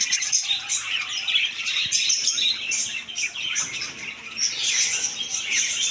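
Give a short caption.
A flock of caged budgerigars chattering, with many quick warbling chirps overlapping in a dense, unbroken chorus.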